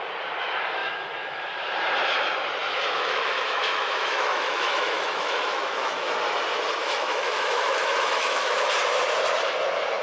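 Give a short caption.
Boeing 737-800's twin CFM56 turbofan engines as the airliner passes low overhead on its landing approach.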